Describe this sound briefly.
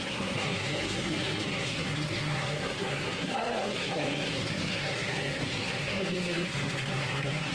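Dapol N gauge Schools class model steam locomotive running under DC power on a test run after repair: its small electric motor whirrs steadily, with the wheels running on the rails.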